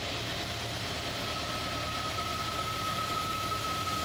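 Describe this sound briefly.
Diesel locomotives at the head of a freight train approaching and passing, their engines running steadily and growing louder as the lead unit draws alongside.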